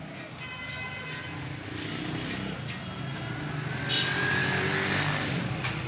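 A motor vehicle engine running close by over street noise, growing louder to a peak about four and a half seconds in.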